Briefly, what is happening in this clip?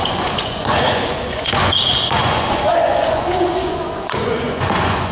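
Basketball being played in a large echoing gym: the ball thuds on the floor and hits the rim and backboard at irregular moments, with players' voices calling out.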